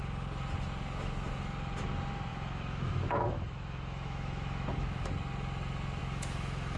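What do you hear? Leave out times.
An engine running at a steady drone throughout.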